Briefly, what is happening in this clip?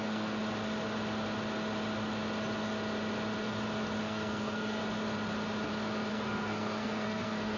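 Road-paving machinery's engine running steadily at a constant speed: an even mechanical drone with a steady hum and no revving.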